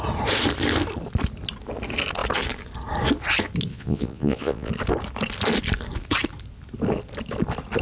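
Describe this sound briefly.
Close-miked eating of jajangmyeon: wet slurping of sauce-coated noodles and steady chewing, with a few louder slurps along the way.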